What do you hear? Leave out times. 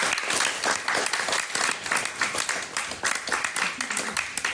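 A church congregation applauding.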